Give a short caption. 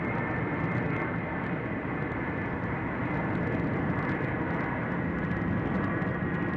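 Jet engines of a low-flying, high-wing, T-tailed twin-jet military transport aircraft passing overhead: a loud, steady roar with a whine on top.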